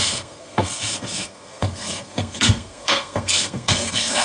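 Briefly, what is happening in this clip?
Chalk writing on a chalkboard: a run of short scratching strokes and sharp taps as figures are chalked up.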